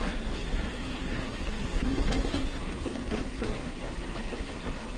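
Mountain bike rolling down dry dirt singletrack, with tyre rumble and wind buffeting the handlebar-mounted camera. Several sharp clacks come through as the bike jolts over bumps.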